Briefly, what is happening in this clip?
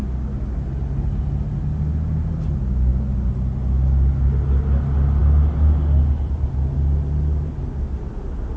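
Bus engine running nearby.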